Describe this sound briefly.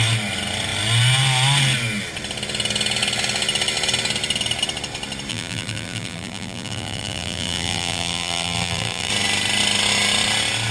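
Small engine of a powered ice auger running as it drills through thick lake ice.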